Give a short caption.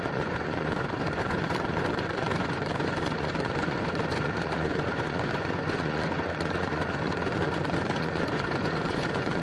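Go-kart engine running loud and steady while racing around the track, heard from a camera mounted on the kart, with wind rushing past.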